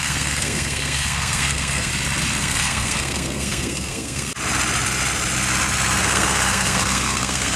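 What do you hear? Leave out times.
Farm tractor's diesel engine running steadily while it pulls a seed drill, under a broad rushing noise.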